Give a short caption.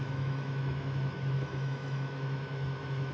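Creality Ender 3 V2 3D printer running a print: its stepper motors hum low, swelling and fading as the print head and gantry change moves, over the steady whir of its cooling fans with a thin high tone.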